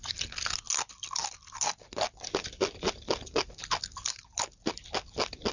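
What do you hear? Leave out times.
Close-miked chewing of crisp food.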